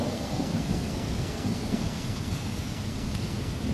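Thunderstorm: a long, low rumble of thunder that swells slightly near the end, over a steady hiss of rain.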